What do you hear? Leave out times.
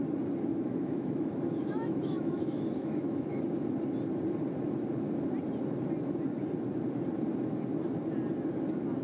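Steady cabin noise of an airliner in cruise flight: a loud, even rush of engine and airflow noise, low in pitch, unchanging throughout.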